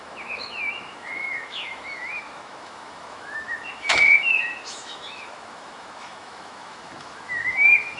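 Garden birds singing in short warbling phrases over steady outdoor background noise, with a single sharp click about four seconds in.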